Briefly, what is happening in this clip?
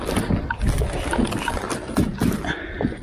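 Loaded grocery wagon rattling and clattering as it is hauled over steps and along concrete, with frequent irregular knocks and bumps over a low rumble.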